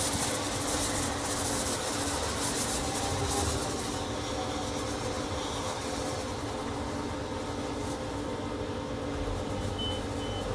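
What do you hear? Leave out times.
Pressure-washer lance spraying onto a truck.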